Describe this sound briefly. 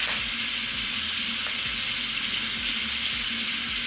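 Kitchen faucet running in a steady stream into a stainless steel sink as raw steak is rinsed under it.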